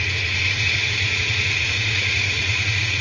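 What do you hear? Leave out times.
Snowmobile engine and track running steadily at trail speed.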